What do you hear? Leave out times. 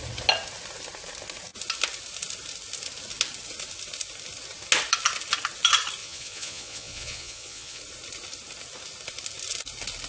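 Carrot-and-egg omelette mixture sizzling in oil in a flat nonstick pan, a steady crackling hiss. A few sharp clicks and scrapes of plastic spatulas against the pan stand out.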